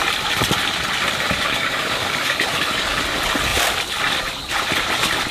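Steady rushing of running water, with scattered clicks and footsteps on the path.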